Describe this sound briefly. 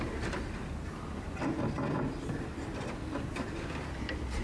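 Thin wire being wrapped around a row of steel nails set in a wooden board: irregular clicks, taps and short scrapes of wire against the nails and wood, with hands handling the wire.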